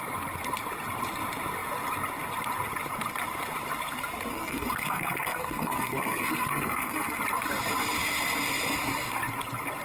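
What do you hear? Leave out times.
Scuba diver breathing through a regulator underwater.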